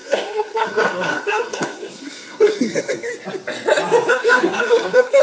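People laughing hard without a break, in quick repeated bursts of 'ha'.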